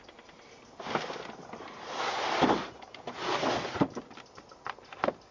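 Plywood chuck-box camp kitchen being folded shut: wooden panels scrape and knock together. Several separate sharp clicks follow in the last couple of seconds, as the metal flight-case latch hardware is worked.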